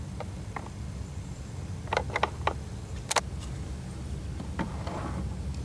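Small sharp clicks and knocks of hands handling battery cables and terminal hardware in a plastic battery box. There is a quick cluster of four about two seconds in and a louder double click just after three seconds, over a steady low rumble.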